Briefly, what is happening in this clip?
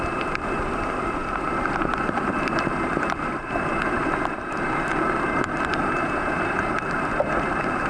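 Steady underwater noise picked up by a submerged camera: an even rushing hiss with a constant hum running through it.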